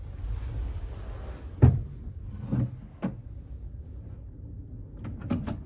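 A mini fridge door shut with a sharp knock about one and a half seconds in, then a pull-out wastebasket drawer being opened and handled: two more knocks, and a few light clicks near the end.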